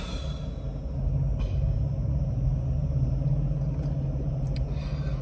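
A low, steady rumble that swells about a second in and eases off near the end, with a short hiss at the very start.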